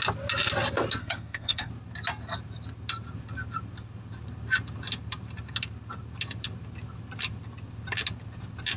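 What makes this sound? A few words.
clicks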